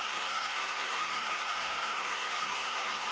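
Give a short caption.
Milling machine flycutter with a carbide lathe-turning insert, spinning at 500 rpm and taking a facing cut across steel. A steady cutting noise with a high-pitched ring.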